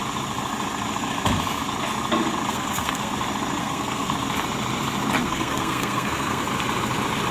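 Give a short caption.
Heavy diesel truck engines idling, the sound growing gradually louder.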